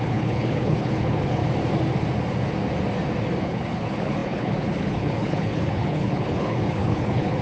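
Mercedes-Benz OF-1724 city bus's OM 926 LA six-cylinder inline diesel engine running steadily, heard from on board the bus, with a slight dip in loudness near the middle.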